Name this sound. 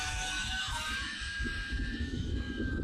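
RC plane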